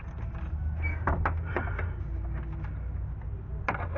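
A handful of sharp metal clicks and taps, irregularly spaced, as a socket on an extension is fitted onto a 10 mm bracket bolt. Under them is a low steady hum.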